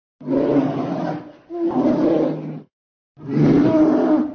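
Polar bear vocalizing: three long, rough calls of about a second each, the last one trailing off near the end.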